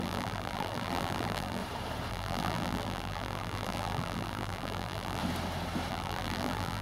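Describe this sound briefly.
Asian elephant wading through a shallow river, its legs sloshing and splashing through the water.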